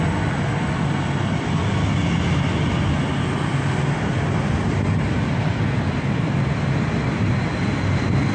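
Bombardier Talent 2 electric multiple unit moving along the station platform: a steady rumble of wheels on rails with motor and rolling hiss. A brief louder thump comes near the end.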